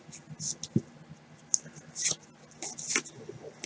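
Baseball cards being flipped and slid one behind another in gloved hands: a string of short, soft swishes of card against card, with a small tap about a second in.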